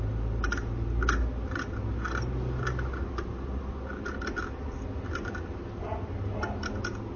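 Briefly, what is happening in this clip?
Irregular small clicks and light scrapes of metal parts as an old rusty fishing reel is handled.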